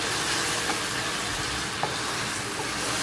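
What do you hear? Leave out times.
Okra sizzling as it stir-fries in hot mustard oil, with a wooden spatula scraping and knocking against the pan in scattered clicks.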